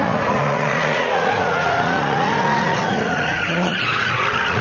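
Car engine revving hard while the tyres squeal, the car sliding in donuts on asphalt; the engine pitch rises and falls.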